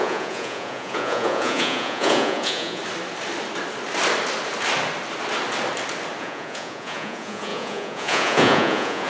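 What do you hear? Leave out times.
Papers rustling and cardboard document boxes being handled on a table, with repeated thuds and knocks as things are set down and moved.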